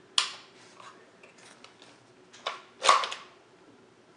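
Sharp mechanical clacks from the action of a Hatsan Blitz .30 PCP air rifle being worked by hand: one about half a second in, then two close together near three seconds in, the second the loudest with a short ring, plus light ticks between.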